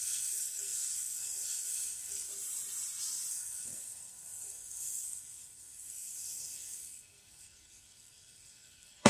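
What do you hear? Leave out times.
Hamburger buns frying in melted butter in a skillet, with a steady sizzle and a few knocks.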